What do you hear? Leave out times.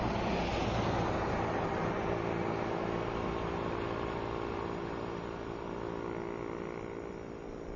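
Diesel buses and other highway traffic passing close by, engine hum and tyre noise swelling and fading as each vehicle goes past. One engine note falls in pitch as it passes.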